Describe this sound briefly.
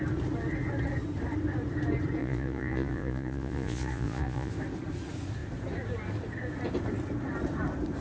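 Strong wind buffeting the microphone and water rushing along the hull of a sailboat running in gusts of up to 38 knots, a steady loud roar.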